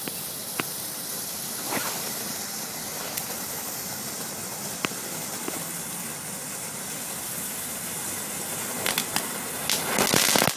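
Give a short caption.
Small Category 1 ground fountain firework burning with a steady high hiss and a few faint crackles.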